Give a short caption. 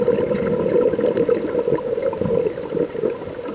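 Underwater scuba breathing.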